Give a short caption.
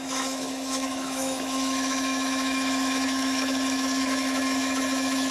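DIY CNC router spindle milling a 3form Chroma plastic panel with a 1/4" solid-carbide single O-flute upcut end mill, running continuously with a steady hum and a hissing cutting noise.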